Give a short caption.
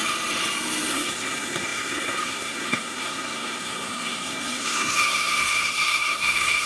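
Bandsaw cutting through a wooden shoe last, shaping its profile.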